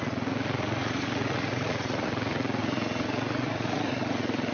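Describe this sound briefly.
Quad (ATV) engine running steadily under way on a dirt trail, heard from on board.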